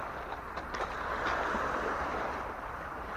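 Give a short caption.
Wind on the microphone and small waves washing onto a pebble shore, with a few faint scattered clicks.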